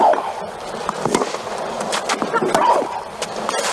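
Tennis rally: a ball struck back and forth by rackets several times, about a second apart, with a player's short grunt on some of the shots.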